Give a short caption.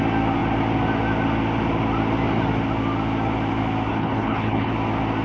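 Massey Ferguson 385 tractor's diesel engine running steadily under load, driving a wheat thresher. The engine's hum is mixed with the steady noise of the threshing drum, with no change in pitch or level.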